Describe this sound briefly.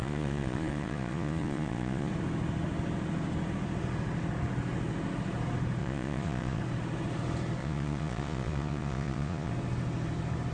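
Steady low drone of a ride train in motion, its engine and running gear heard from on board.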